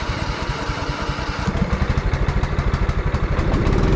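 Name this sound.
lawn tractor engine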